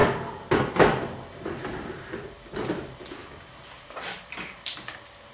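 Blender jar knocking sharply against a glass mason jar three times in the first second as it is emptied into it, then lighter clinks and clatter as the blender jar is set back on its base.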